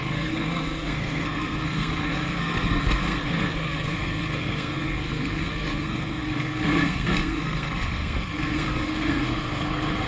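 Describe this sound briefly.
Off-road motorcycle engine running steadily, heard from the bike itself as it rides over a dirt track.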